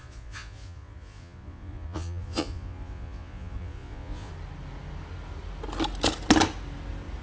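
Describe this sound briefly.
Toy cars and small plastic pieces being handled: scattered light clicks and taps.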